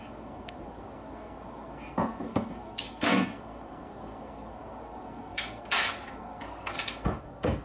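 Scattered knocks and clunks of things being handled and set down, about eight in all, over a faint steady hum. The loudest clunk comes about three seconds in.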